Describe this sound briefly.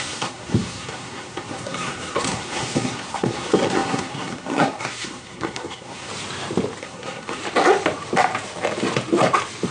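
Clothing rustling and scattered small knocks and clicks of clothes and objects being handled, coming irregularly.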